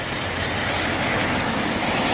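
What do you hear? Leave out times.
Cars passing on a wet road, the hiss of their tyres on the water swelling and fading as each one goes by, several times over a steady background of traffic.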